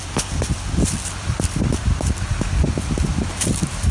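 A plastic seedling plug tray being knocked and brushed to shake out dead seedlings' dried soil plugs: a string of irregular light knocks and rustles.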